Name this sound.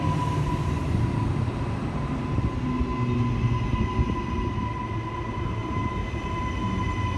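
train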